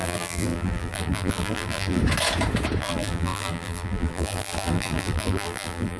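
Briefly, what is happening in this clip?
Plastic toys being handled: irregular light clicks and knocks over a steady low rumble.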